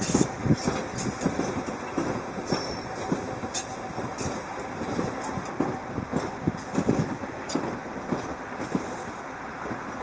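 Soviet-built 81-71 metro train rolling past at low speed, with a steady rumble and irregular wheel knocks on the track.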